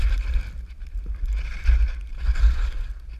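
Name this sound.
skis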